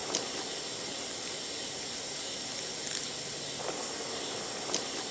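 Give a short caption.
Spin-dryer motor of a Best Choice twin-tub portable washing machine humming steadily.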